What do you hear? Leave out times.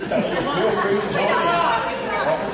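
Many people talking at once in a large hall.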